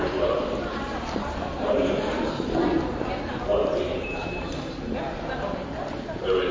cologne, deutz, fair entrance hall, art cologne
Cologne, Germany